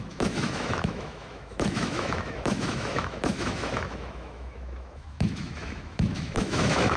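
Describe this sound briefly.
Röder 'Atomik Sisters' firework battery firing shot after shot.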